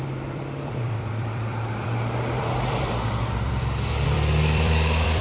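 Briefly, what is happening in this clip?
Cars driving slowly past over speed humps, engines running at low revs with a low hum whose pitch rises and dips a few times as they ease over and pull away from the humps.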